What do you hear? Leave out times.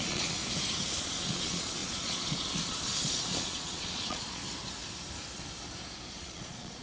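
Steam train pulling away: a steady hiss of steam from the locomotive with light clatter of the coach wheels, fading as the train draws off.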